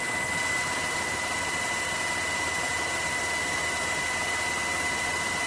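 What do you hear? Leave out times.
Steady aircraft engine drone with a constant high whine, its character shifting abruptly a couple of times.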